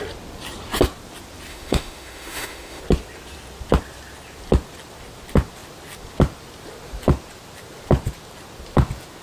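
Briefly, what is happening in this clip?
A flat stone held in both hands pounds the top of a wooden stake, driving it into the earth to loosen the ground.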